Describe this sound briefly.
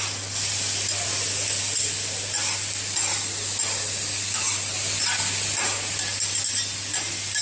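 Shredded cabbage and vegetables sizzling on a flat steel griddle, with two metal spatulas clacking and scraping against the plate at an irregular pace as they toss the food. A steady low hum runs underneath.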